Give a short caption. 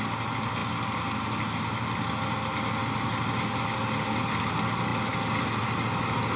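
Combine harvester running steadily as it cuts wheat, its engine and threshing works making a continuous hum that grows louder as the machine comes up close.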